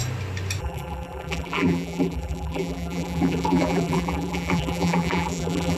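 Hand wrench tightening the tail lamp's 10 mm mounting bolts: a string of irregular small clicks and knocks, a few a second. A low hum fades out about a second in.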